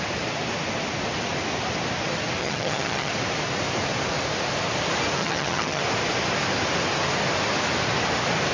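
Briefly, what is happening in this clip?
Waterfall: a steady, loud rush of falling water.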